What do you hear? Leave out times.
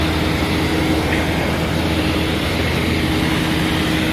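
Diesel work-truck engines idling steadily.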